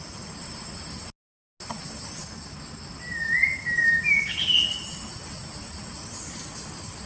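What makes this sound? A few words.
bird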